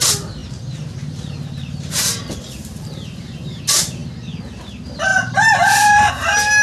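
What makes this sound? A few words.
shovel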